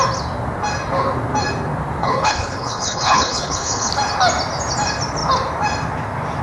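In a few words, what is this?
goose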